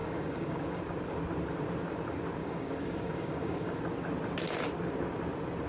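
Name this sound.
scissors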